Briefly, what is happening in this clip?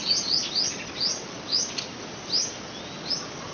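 Bird chirping.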